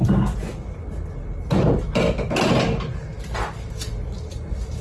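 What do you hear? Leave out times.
A few knocks and clunks of objects being handled and set down.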